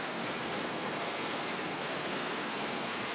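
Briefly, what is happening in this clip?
FlowRider sheet-wave machine: a steady, loud rush of water pumped in a thin, fast sheet up its padded slope.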